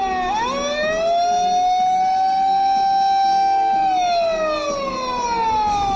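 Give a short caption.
Vehicle siren wailing in slow cycles.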